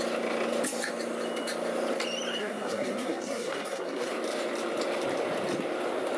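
Lisbon tram running, heard from inside the car: a steady electric motor hum and running noise with a few clicks and rattles.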